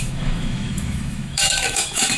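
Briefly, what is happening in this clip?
Steel spoon clinking against a stainless-steel plate as sugar is spooned onto khichdi.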